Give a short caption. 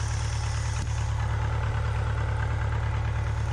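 1968 Case 580CK tractor's four-cylinder Case 188 diesel engine running steadily on its own, its first run in nearly 20 years after a long fuel-starvation starting problem.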